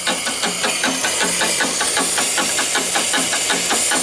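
Rebuilt reciprocating boiler feed pump running on steam, its strokes knocking in a quick, even rhythm over a steady hiss of exhaust steam.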